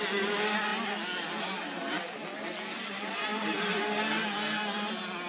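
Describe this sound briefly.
Several 85 cc motocross bike engines revving at once, their pitches rising and falling over a steady low drone.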